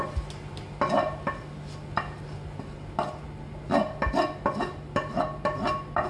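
Wooden spoon scraping and knocking against a frying pan held over a pot, clearing out the last of the sauce. Irregular short knocks, each with a brief ringing tone, sparse at first and coming in quick succession in the second half.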